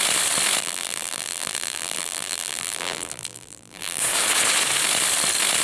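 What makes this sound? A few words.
firework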